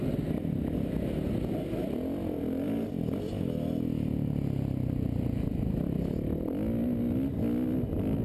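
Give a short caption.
Motocross dirt bike engine heard close up from on the bike, revving up and falling back over and over as it rides a dirt track.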